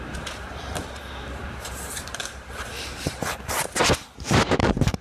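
Plastic toy blind-bag packets and cards crinkling and rustling as they are handled. Faint at first, then loud, irregular crackles from about one and a half seconds in.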